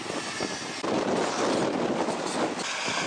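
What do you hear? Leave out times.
Off-road 4x4 SUVs' engines running as they crawl over rocky mountain tracks, heard in a run of short clips.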